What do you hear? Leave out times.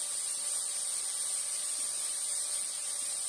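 Canister vacuum cleaner running steadily while its floor head is worked over a rug: an even, high-pitched rushing hiss with a faint whine beneath it.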